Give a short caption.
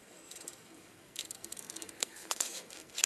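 Laughter being held in close to a microphone: scattered small clicks and breaths.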